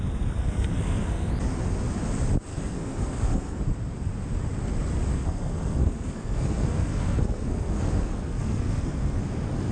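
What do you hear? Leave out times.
Big high-water whitewater rapids rushing and crashing around a kayak as it runs a long wave train, loud and steady, with heavy rumble from water and wind buffeting the microphone.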